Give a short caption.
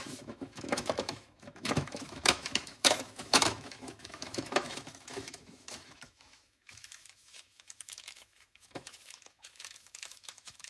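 Close-up handling of small gifts from a cardboard advent calendar: plastic wrapping crinkling and long acrylic nails clicking and tapping, with some tearing of paper or cardboard.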